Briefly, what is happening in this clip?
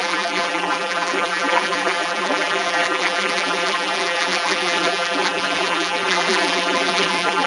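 Steady rushing of water falling at a concrete river dam, an even, unbroken noise.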